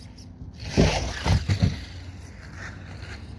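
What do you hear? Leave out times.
A phone being set down and shifted on a plastic mat, with knocks and scrapes.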